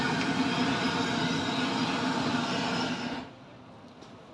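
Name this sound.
engine hum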